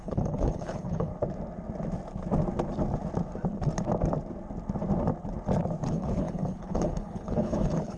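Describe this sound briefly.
Mountain bike riding down a rocky trail: a continuous rumble of tyres over stones and dirt, with frequent sharp clicks and rattles from the bike jolting over rocks.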